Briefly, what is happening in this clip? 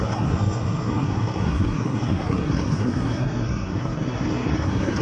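Steady wind and road noise from a moving motorcycle, heavy in the low range and unbroken throughout.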